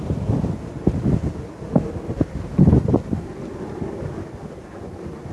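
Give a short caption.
Wind buffeting the microphone in uneven gusts, with a few scattered knocks and thumps.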